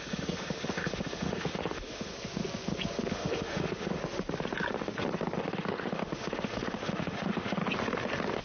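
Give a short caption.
Horses galloping.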